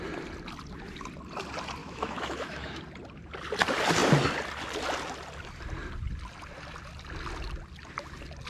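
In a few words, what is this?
catfish splashing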